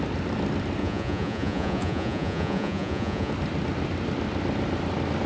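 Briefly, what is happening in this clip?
Small waterfall pouring down over rocks: a steady rush of falling water.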